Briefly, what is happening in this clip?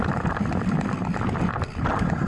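Mountain bike riding noise.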